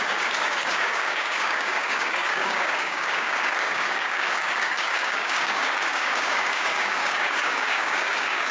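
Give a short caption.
Large audience applauding: dense, even clapping at a steady level.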